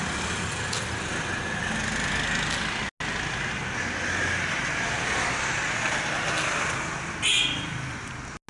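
Steady background noise with a low rumble, picked up by a phone's microphone during a screen recording; a short hiss comes about seven seconds in, and the sound cuts out for an instant twice.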